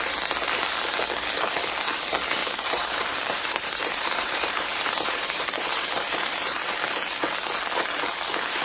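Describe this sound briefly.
Gentle rain falling steadily onto a small pond, drops hitting the water surface: an even hiss, weighted toward the high end, with many fine drop ticks.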